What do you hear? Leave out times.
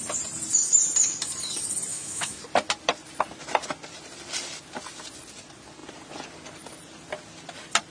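Wood fire crackling.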